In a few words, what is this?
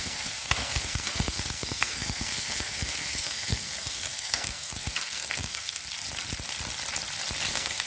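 frying food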